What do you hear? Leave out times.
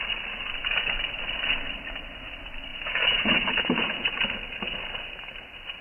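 A cat's paws scuffing and pawing on dry, crumbly soil clods and dead leaves.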